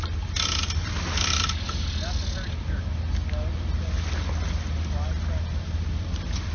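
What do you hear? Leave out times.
Boat engine idling low and steady as the deck boat is driven slowly onto its trailer.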